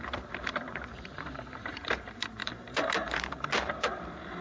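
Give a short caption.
Bafang BBSHD e-bike mid-drive motor whining under steady riding noise.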